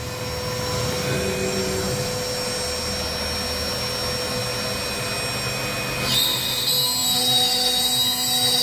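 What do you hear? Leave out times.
Strom Technologies MKN 1630 CNC router's spindle running steadily with a high whine while its bit cuts a pattern into a wooden sheet.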